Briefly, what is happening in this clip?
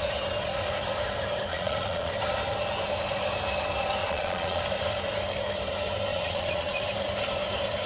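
Huina remote-control toy excavator's electric motors and gearboxes running steadily as it works its arm and tracks.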